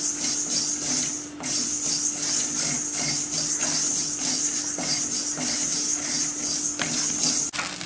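Flat wooden spatula stirring and scraping dry sago pearls around a stainless steel kadai as they dry-roast: a steady rustling, hissing scrape in repeated strokes, with one sharp knock near the end.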